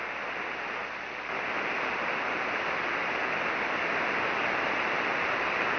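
Steady hiss of static from a ham radio receiver tuned to a 40-metre single-sideband channel, band noise cut off sharply by the receiver's narrow filter, getting a little louder about a second in. No voice stands out of the noise.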